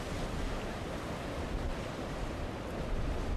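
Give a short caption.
Surf washing against jetty rocks with wind buffeting the microphone.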